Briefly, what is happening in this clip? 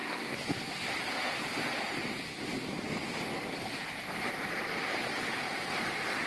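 Continuous rush of sliding downhill on a groomed ski slope: edges scraping and hissing over packed snow, with wind blowing across the microphone.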